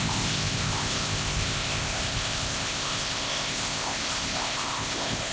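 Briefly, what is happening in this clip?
Self-serve car wash high-pressure wand spraying water onto a car's front end: a steady, loud hiss of spray.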